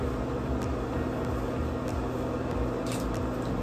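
A steady low mechanical hum of a small room, with a few faint clicks and rustles as hair is twisted into a bun and clipped with a plastic hair claw, the last of them about three seconds in.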